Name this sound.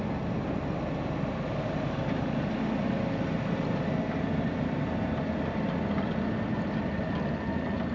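tractor engine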